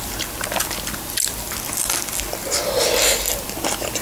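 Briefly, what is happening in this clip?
Close-up eating sounds: a homemade burrito wrapped in lavash being bitten into and chewed, heard as many small irregular clicks and crunches.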